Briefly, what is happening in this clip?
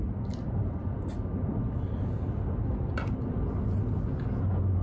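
Steady low rumble of the Kintetsu Shimakaze Express train running, heard from inside the passenger car, with a few light clicks of a spoon against a plate.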